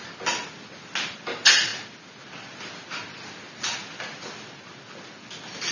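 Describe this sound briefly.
Irregular short clicks and scrapes of metal bonsai wire being wrapped and tightened by hand around a pine branch.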